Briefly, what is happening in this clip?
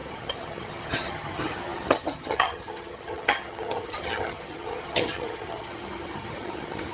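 Spatula stirring shredded chicken into a thick sauce in a metal pan.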